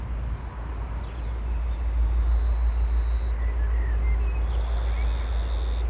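Low, steady rumble swelling about one and a half seconds in as a V/Line N class diesel locomotive approaches in the distance, mixed with wind on the microphone. A bird chirps a few times about three and a half seconds in.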